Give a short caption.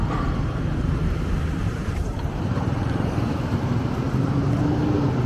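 Road traffic.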